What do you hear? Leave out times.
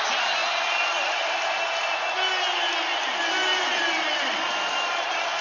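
Basketball arena crowd cheering loudly and steadily, with scattered shouts and whoops, for a made three-pointer.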